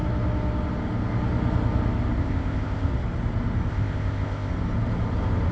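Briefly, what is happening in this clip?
Mercedes-Benz Citaro C2 city bus's OM 936 h six-cylinder diesel idling steadily with the bus standing still. A deep, even hum.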